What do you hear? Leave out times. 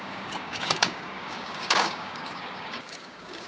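BMX bike riding on wet concrete, tyres hissing.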